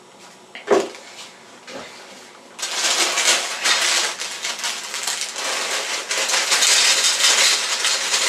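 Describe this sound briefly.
A thump on the table.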